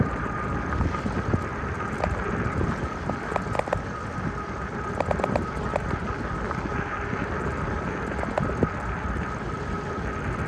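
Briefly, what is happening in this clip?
Jasion e-bike rolling along a gravel road: tyres crunching over the gravel with many small clicks and knocks, under a faint steady whine from the electric motor that rises slowly in pitch.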